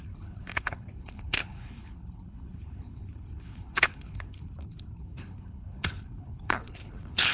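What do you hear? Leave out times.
Irregular sharp metal clicks and short scrapes, about a dozen, as a thumb presses and rocks the spherical bearing of an adjustable shock absorber's pillow ball top mount and the mount is handled.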